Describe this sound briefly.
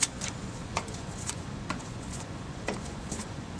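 Hand ink roller rolling back and forth over an inked, wetted Pronto polyester lithography plate.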